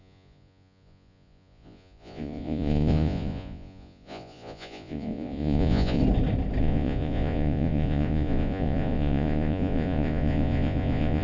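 VW T3 Vanagon's 1.7-litre diesel engine on a cold start: it is cranked about one and a half seconds in, fires and falters, then catches about five and a half seconds in and settles into a steady idle.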